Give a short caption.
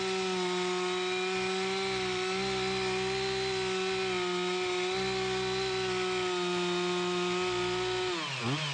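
Chainsaw running at full throttle cutting through teak, its pitch dipping briefly under load several times.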